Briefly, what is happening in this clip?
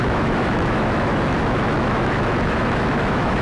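Loud, steady wind roar on the microphone mixed with road and engine drone from a vehicle travelling at highway speed.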